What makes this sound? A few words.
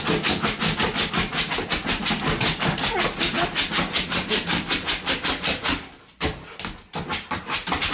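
dog claws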